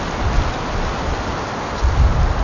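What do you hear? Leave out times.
Wind through the trees, a steady rushing hiss of leaves.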